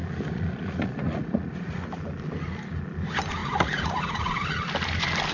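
A steady low rumble, then, a little over halfway through, a crackling rush of water splashing as a hooked speckled trout thrashes at the surface.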